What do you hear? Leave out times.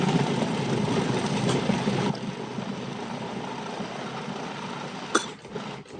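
Electric food processor switched on after a few faint clicks from the lid, its motor and blade running steadily to blend ground salmon with eggs, oil and sugar.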